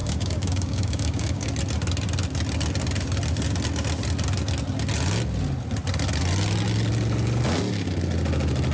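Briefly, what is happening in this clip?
Drag-race car engines running loudly with a deep steady drone.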